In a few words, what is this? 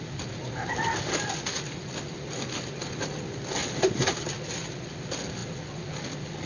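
bird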